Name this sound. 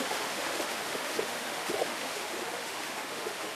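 stream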